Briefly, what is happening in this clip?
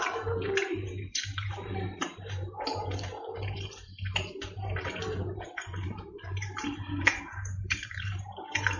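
Syrup-soaked jalebi being pulled apart and broken by hand: wet, sticky crackling and squishing as the coils tear.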